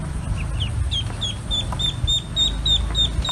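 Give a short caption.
Newly hatched ducklings peeping.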